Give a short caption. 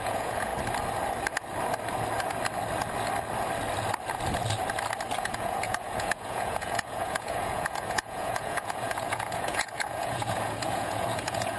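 Mountain bike rolling on asphalt in a group of riders, heard up close: a steady rush of tyre and wind noise with frequent small knocks and rattles.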